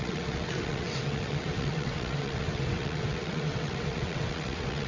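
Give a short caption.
Steady room tone of a large hall.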